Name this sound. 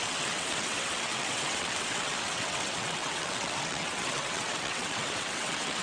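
stream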